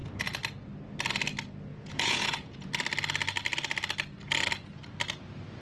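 Drivetrain of an RC buggy turned by hand through a wheel, back-driving an original (version one) Castle Creations 2200kV brushless motor: about six bursts of rapid ticking as the wheel is spun again and again, the longest about a second and a half in the middle. The sound shows the motor's rolling resistance, which the owner puts down to the cogging that the newer version reduces.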